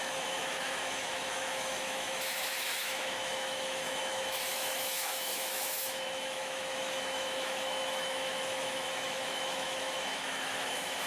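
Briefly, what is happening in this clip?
CNC wood router running with a steady whine over a dense mechanical rush.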